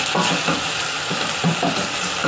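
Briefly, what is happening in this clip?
Chicken pieces sizzling in oil with sautéed onion, garlic and ginger in a stainless steel pot, while a spatula stirs them, scraping and knocking against the pot at irregular intervals.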